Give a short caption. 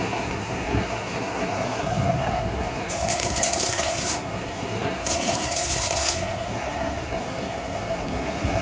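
Welding on an iron pan.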